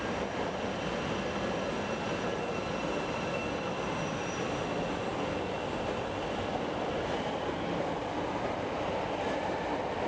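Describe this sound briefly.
Chicago "L" Bombardier 5000-series rapid-transit train running steadily while it stands at the platform.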